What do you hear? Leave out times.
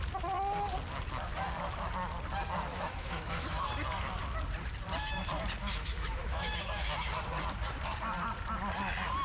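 A shallow stream running steadily over stones.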